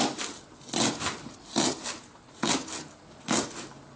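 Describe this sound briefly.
Kitchen knife chopping cabbage on a cutting board.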